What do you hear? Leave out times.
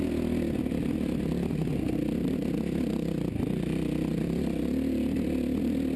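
Yamaha YZ450F four-stroke single-cylinder dirt bike engine running under a varying throttle on a trail ride, its pitch rising and falling with the revs. It is heard close up from a helmet-mounted camera.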